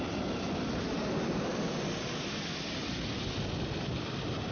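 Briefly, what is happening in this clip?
Airbus A380-841 with its four Rolls-Royce Trent 970 turbofans on final approach at low throttle, passing low overhead.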